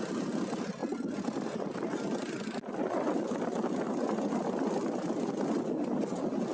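Motorcycle running at road speed while being ridden, its engine mixed with a steady rush of wind on the microphone.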